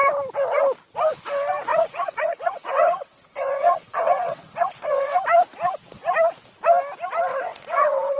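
Several dogs barking in a fast, overlapping run of short calls: hunting dogs giving voice as they chase a rabbit through brush.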